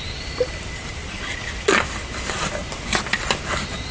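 Plastic water bottle being handled: a sharp click about two seconds in, then a quick run of three clicks with light crinkling near the end.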